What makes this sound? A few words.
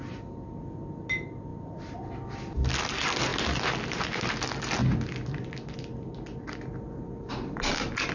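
packaging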